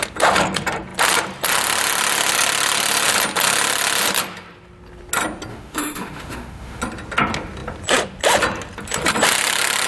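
A power wrench on a 19 mm socket and extension runs down the nylon locking nuts on the leaf-spring U-bolt clamps. It goes in three runs of one to two seconds, with clicks and knocks between them as the socket is moved from nut to nut.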